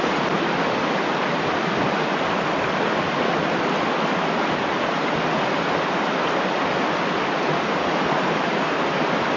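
Steady rushing of a fast river running over a stony bed.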